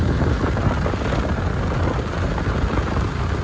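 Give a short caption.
Wind rushing over the microphone of a camera held out of a moving car on a beach, over the car's engine running.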